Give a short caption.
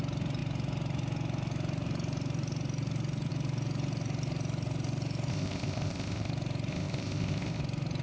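Small petrol engine of a wooden longboat running steadily at an even speed, a loud, unchanging low drone as the boat travels upriver.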